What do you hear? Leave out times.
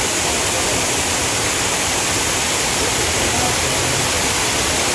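Steady rush of falling water, like a waterfall pouring into a pool.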